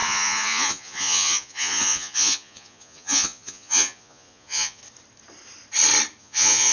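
Dogs play-fighting and growling: one long growl about a second and a half long at the start, then short growling bursts every half second to a second.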